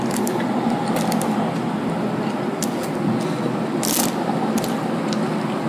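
A paper burger wrapper crinkling as it is handled, in a few short, sharp crackles, the loudest about three and a half seconds in, over a steady background hiss.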